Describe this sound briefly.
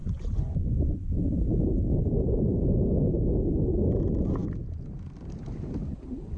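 Wind buffeting the microphone over a kayak on open water.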